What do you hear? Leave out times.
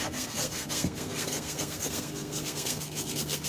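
A stiff-bristled hand brush scrubbing stains off a golf cart's cream body panel in quick back-and-forth strokes.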